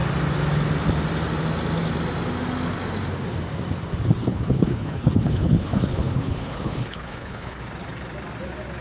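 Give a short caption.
Roadside noise of a vehicle engine running, with people's voices.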